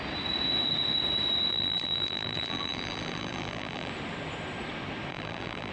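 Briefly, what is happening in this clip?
Keio 3000-series electric train pulling away and running off, with steady rolling noise.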